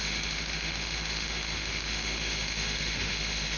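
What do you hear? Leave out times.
John Deere 440-A log skidder's diesel engine idling steadily while it waits to drag logs on its chokers.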